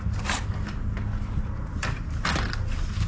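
Plastic front grille panel of a Ford Bronco being pulled free of its clips: several sharp clicks and cracks of plastic clips and panel edges giving way, spread over a few seconds, over a low steady hum.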